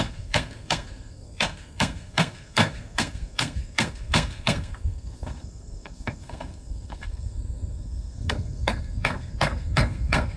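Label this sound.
chopping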